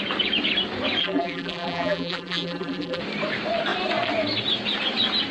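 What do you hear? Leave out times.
Chickens calling.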